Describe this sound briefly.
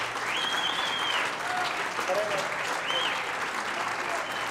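Audience applauding steadily, with a few high calls rising above the clapping.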